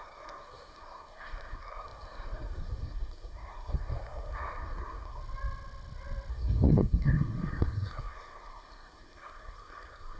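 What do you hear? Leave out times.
A pack of young Walker hounds baying in overlapping, broken calls as they run a deer's trail, the sign that they are on the track.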